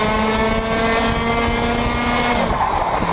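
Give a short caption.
Onboard sound of a two-stroke kart engine at racing speed.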